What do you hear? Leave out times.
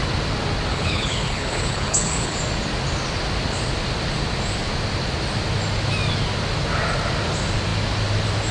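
Backyard songbirds calling, Northern Cardinal and American Goldfinches among them.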